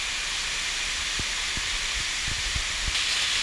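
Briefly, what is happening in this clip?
Steady rushing hiss of a mountain waterfall splashing down a rock gorge.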